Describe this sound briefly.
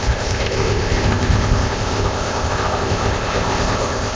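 Steady rushing water noise with a low rumble, recorded underwater in shallow sea water.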